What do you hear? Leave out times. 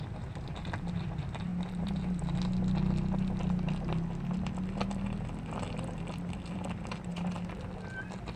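Pechay and cabbage simmering in broth in a pan.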